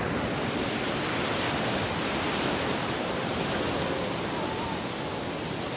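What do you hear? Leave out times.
Ocean surf breaking on a sand beach.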